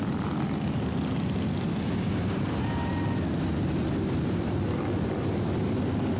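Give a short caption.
Steady, loud drone of many large touring motorcycle engines running past in a long procession.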